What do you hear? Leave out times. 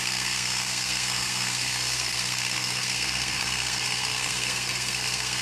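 Engine-driven air compressor running steadily under load, with a strong steady hiss of compressed air jetting from a hose wand and blasting dust off the ground.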